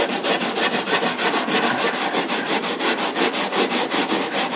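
A small pad of steel wool wet with pale boiled linseed oil scrubbed fast back and forth over an old shellac-finished timber cabinet top, a steady rasping at about six strokes a second.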